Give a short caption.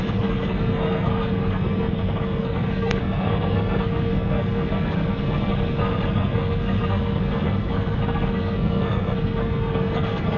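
Airbus A319 cabin noise on approach: the jet engines and airflow make a steady rumble and hiss with a constant whine.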